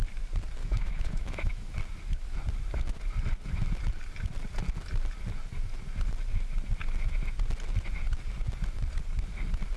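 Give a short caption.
Mountain bike rolling over a rough dirt and rock singletrack: the frame and components rattle and knock over bumps in quick, irregular succession over a steady low rumble of tyres and air on the bike-mounted microphone.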